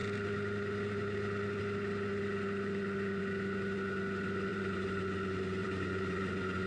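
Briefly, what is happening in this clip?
A Simson Schwalbe KR51/2 scooter's 50 cc single-cylinder two-stroke engine running at a steady cruising pitch under way.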